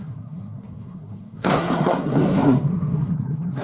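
A sharp bang about one and a half seconds in, followed by about a second of knocking and scraping and another knock near the end, over a steady low hum.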